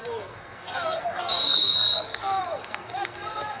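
A referee's whistle blown once: a single steady, shrill blast lasting under a second, about one and a half seconds in, over spectators shouting.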